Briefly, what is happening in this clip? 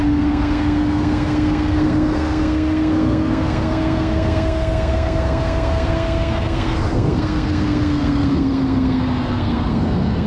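Suzuki GSX-S750's inline-four engine pulling hard in one gear.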